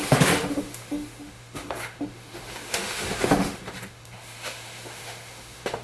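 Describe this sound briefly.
Knocks, scrapes and rustling as a heavy cast LS3 intake manifold is handled and set down in its foam-lined cardboard box.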